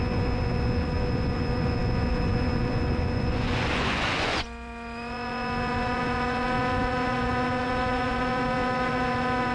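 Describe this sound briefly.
Electric pusher motor and 10x6 folding propeller of an FX-61 Phantom flying wing running steadily in flight, a loud whine with many overtones.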